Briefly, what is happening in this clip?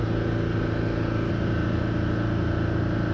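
An engine running steadily at constant speed under a hiss of spraying water.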